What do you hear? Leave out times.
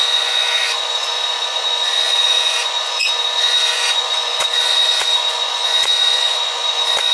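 Wood being handled and rubbed as the front and back of a small birdhouse box are glued and fired together with a pneumatic brad nailer, with a few sharp nailer-like clicks and a steady high whine underneath.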